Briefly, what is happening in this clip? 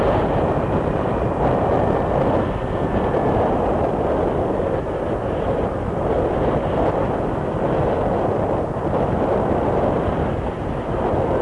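Slow Flyer 1400 radio-controlled model airplane in powered flight, heard through its onboard camera's microphone: a loud, steady rush of wind and motor noise, with a faint whine that wavers slightly in pitch.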